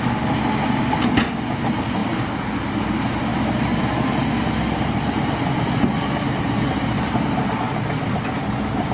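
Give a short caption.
Heavy diesel dump truck engines running steadily as the trucks raise their tipper beds and unload soil.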